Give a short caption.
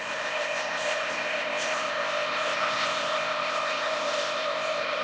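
Harrison M400 engine lathe running.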